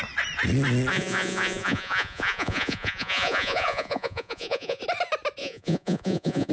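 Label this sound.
laughter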